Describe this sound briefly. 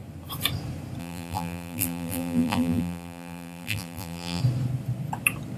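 Scattered soft clicks and taps of hands meeting and brushing clothing during signing.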